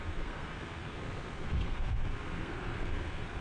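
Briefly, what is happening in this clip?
Steady hiss of an open microphone with irregular low rumbles and bumps, like breath or handling on the mic.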